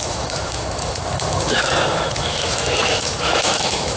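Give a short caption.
Dry grass tinder crackling and snapping as it catches light: scattered sharp snaps, with a few short rustling scrapes as the bundle is handled.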